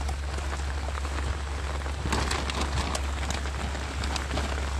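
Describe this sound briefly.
Steady rain falling.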